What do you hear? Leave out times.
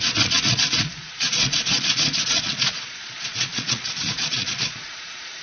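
Garlic cloves rubbed back and forth on a stainless steel box grater.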